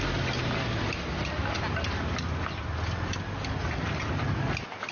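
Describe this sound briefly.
Wooden pestle knocking in a clay mortar and a knife cutting ingredients over it.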